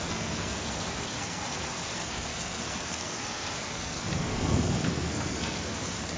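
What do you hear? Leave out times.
Heavy rain falling steadily in a thunderstorm, with rolls of thunder rumbling low.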